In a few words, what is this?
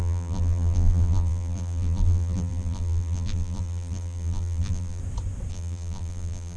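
turn signal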